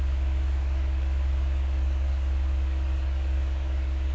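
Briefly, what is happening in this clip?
Oscillating electric pedestal fan with three blades running steadily: a deep motor hum under an even rush of air.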